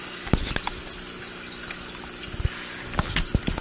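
Handling noise: a few sharp clicks and light knocks as small fishing tackle, brass three-way swivels, is picked up and handled on a table. Two come about half a second in and a short cluster about three seconds in.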